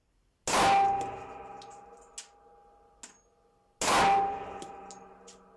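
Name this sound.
pistol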